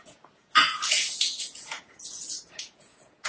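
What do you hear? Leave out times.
Irregular rustling and scraping with a few soft knocks, handling noise from the camera being moved about.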